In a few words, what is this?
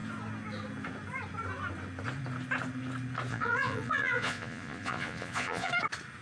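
animal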